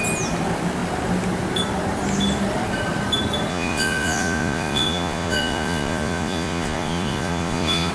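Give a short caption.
Wind chime ringing irregularly, its metal tubes sounding a few fixed notes at random over and over.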